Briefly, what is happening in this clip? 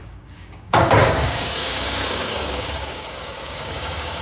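Cordless drill driving a screw through corrugated metal panel trim into the wood behind, after a few light knocks.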